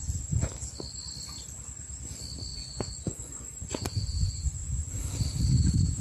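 Insect chirping in short high bursts about every second and a half over a steady high whine, with low rumbling noise underneath. Near the end a louder rushing, rustling noise rises briefly.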